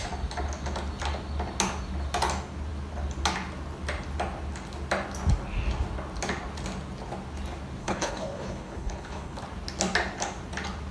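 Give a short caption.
Irregular small metallic ticks and clicks of steel guitar strings and tuning machines as a new string is threaded onto a tuning post and wound by hand on a 12-string acoustic guitar's headstock.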